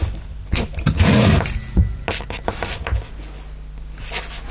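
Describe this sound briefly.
LEGO plastic parts being handled and snapped together: a string of sharp clicks and clatters as a motor and a Technic frame are fitted onto the BOOST hub.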